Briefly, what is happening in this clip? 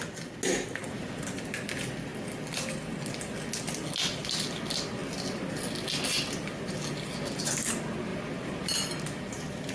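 Hard-boiled egg being cracked against a plate.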